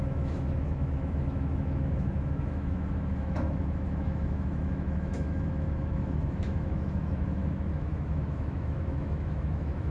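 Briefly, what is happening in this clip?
Ship's engine running steadily: an even, low drone of several deep tones, with a few faint clicks.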